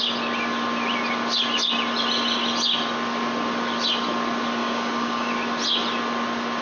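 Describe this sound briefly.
Small birds chirping outdoors.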